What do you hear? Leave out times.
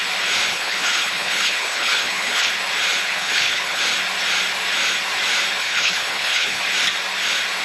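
A DeWalt cordless drill spins a stone cylinder hone in the oiled cast-iron bore of a Ford FE390 engine block.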